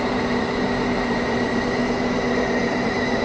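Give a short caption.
Monarch engine lathe running under power, turning a 1045 steel shaft on its finishing cut: a steady geared whine and hum.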